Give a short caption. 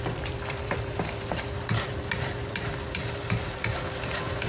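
Beef slices sizzling and bubbling in a soy and oyster sauce in a nonstick pan, stirred with a wooden spatula that knocks and scrapes against the pan at irregular moments. A faint steady hum runs underneath.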